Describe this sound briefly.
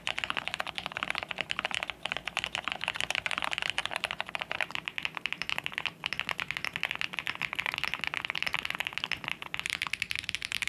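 Fast continuous typing on several custom mechanical keyboards with lubed switches, heard one after another, so the tone of the keystrokes shifts several times. The keystrokes make dense, overlapping clacks.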